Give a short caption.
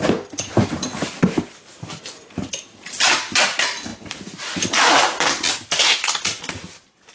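Cardboard firework boxes being handled and packed into a cardboard carton: irregular knocks, thumps and cardboard scrapes.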